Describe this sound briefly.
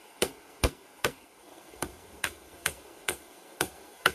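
Chopping.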